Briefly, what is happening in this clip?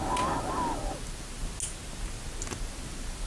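Dimple pick working inside the keyway of an ERA Professional padlock: faint metal-on-metal scraping.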